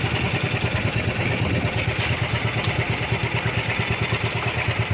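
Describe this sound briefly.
A small engine running steadily with a rapid, even pulse.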